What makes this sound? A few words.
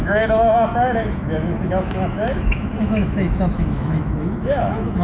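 applause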